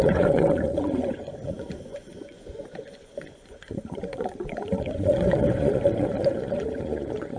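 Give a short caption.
A scuba diver's breathing heard underwater.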